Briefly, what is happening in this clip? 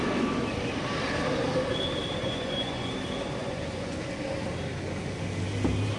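Street traffic noise: a steady low engine rumble with passing-vehicle noise.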